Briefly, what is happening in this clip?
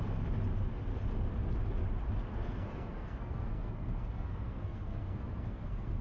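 Wind rushing over the microphone of a bicycle-mounted camera.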